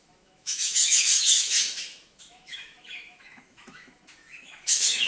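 Budgerigars chattering in two loud bursts of fast, repeated high notes: one about half a second in that lasts a second and a half, and another that starts near the end.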